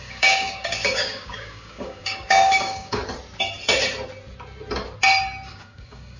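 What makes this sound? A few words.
spoon and pot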